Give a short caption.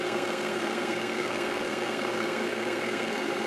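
A small motor-driven mechanism whirring steadily at one even pitch.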